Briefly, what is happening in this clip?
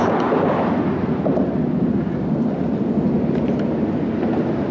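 Steady rushing of wind and passing road traffic.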